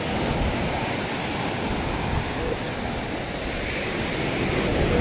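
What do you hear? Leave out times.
Small waves washing onto a sandy beach: a steady hiss of surf.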